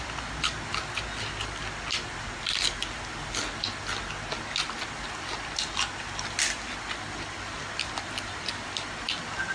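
Eating sounds: soft irregular crunches and clicks of someone chewing a noodle salad with fresh raw vegetables, with small taps of a fork against a plastic bowl.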